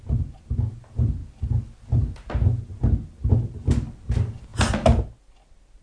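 Rapid, regular low thumps, about three a second, that stop abruptly about five seconds in. After them a clock ticks faintly, about once a second.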